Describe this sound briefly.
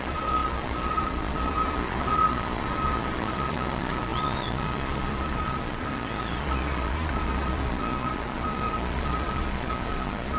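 Truck sounds: a steady diesel-like engine rumble with a rapidly repeating reversing beep.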